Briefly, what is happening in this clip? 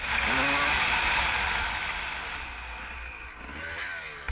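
Motocross dirt bike engine heard from the rider's helmet, revving up and falling off again and again as the throttle opens and shuts through the course. Wind rumbles on the microphone, and a few sharp knocks stand out.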